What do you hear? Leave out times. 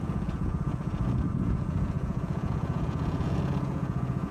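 Go-kart engine running steadily while the kart is driven along the track, a rapid, even low pulsing.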